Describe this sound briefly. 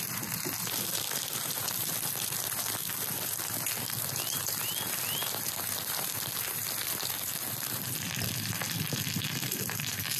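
Vegetable slices sizzling on a hot stone slab over a wood fire, a steady hiss.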